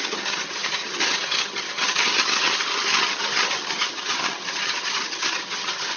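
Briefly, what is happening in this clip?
Wire shopping cart rattling and its wheels clattering as it is pushed along a hard store floor.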